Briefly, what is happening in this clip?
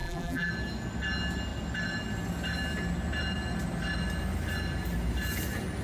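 Bombardier MultiLevel commuter train pulling out of the station, its cars rolling past with a steady low rumble.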